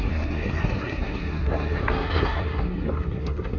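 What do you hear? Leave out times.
Steady wind noise rumbling on the microphone.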